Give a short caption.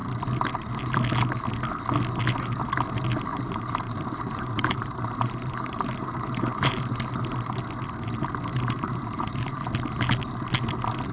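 Wheels rolling over a loose gravel dirt track, a steady low rumble with frequent clicks and rattles from stones and the moving rig, and wind buffeting the microphone.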